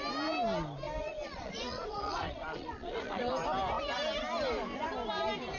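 Indistinct chatter of several people talking over one another, children's voices among them.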